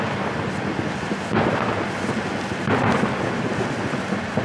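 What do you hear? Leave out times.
Aerial firework shells bursting.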